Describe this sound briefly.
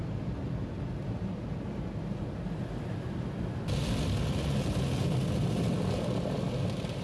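Automatic car wash heard from inside the car: water and rotating brushes working over the body, with a steady low rumble.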